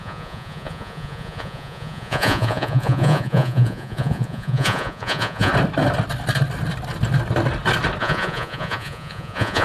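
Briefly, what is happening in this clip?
JCB 3DX backhoe loader's diesel engine running, rising under load in several spells as the hydraulics work and dropping back to idle in between. Repeated knocks, scrapes and cracks come from stones grinding against the steel bucket as it digs out rock.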